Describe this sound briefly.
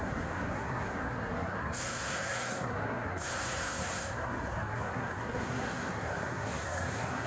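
Compressed-air paint spray gun hissing in bursts as clear coat is sprayed.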